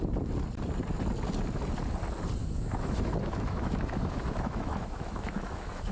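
Mountain bike descending a rough dirt trail: rattling knocks and tyre noise, with wind rushing over the microphone throughout.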